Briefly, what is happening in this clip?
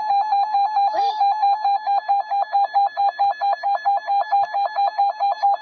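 Weather radio receiver's alert alarm.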